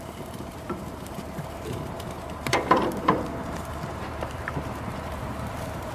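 Steady hiss and sizzle of baby back ribs cooking on a gas grill, with a few light knocks about two and a half seconds in as a basting brush is dipped into a bowl of barbecue sauce.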